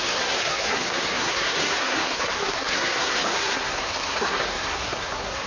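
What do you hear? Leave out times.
Rushing water ambience.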